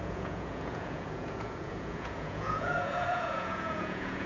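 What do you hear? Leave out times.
Steady low motor rumble, like a vehicle engine running nearby.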